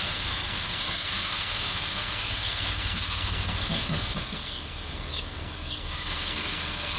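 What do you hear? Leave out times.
Raw beef flank steaks sizzling as they are laid on the hot grate of a charcoal-fired Monolith kamado grill.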